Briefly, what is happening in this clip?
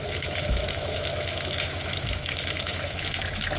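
Underwater sound picked up by a video camera in its housing hanging below a fishing float: a steady low hum under a faint hiss, with many small clicks and ticks scattered through it and a few sharper ones.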